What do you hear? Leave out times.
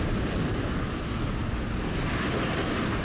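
Surf washing onto a sandy beach, with wind rumbling on the microphone.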